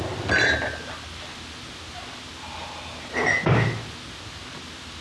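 A desk drawer pulled open about half a second in, the ceramic coffee mugs inside clinking; a second knock with a ringing clink follows about three and a half seconds in.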